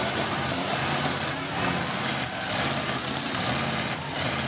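Several demolition derby cars' engines running hard as the cars shove against one another, a loud, steady engine drone with no break.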